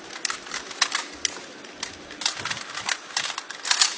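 Kalashnikov rifles fired by a line of shooters out of step: a dozen or more sharp cracks at uneven spacing, some coming in quick pairs.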